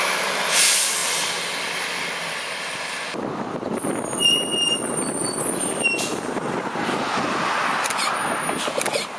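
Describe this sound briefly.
City transit buses running and pulling away close by, one after another, engines and tyre noise passing.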